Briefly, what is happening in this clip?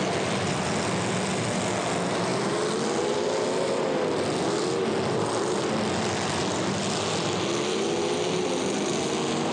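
Several demolition derby cars' engines running loud and hard, their pitch repeatedly rising and falling as they rev.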